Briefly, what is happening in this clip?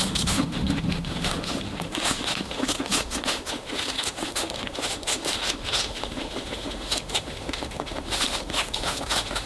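Several guinea pigs chewing and biting into a slice of watermelon: a dense, irregular run of small crunches and clicks.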